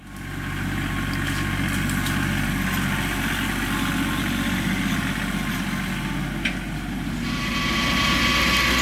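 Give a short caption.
Tractor engine running with a Baumalight MP348 brush mulcher's rotor spinning.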